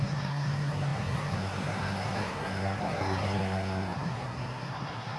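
Low engine rumble of a passing motor vehicle in urban ambience, fading out about four seconds in, with a thin steady high whine behind it.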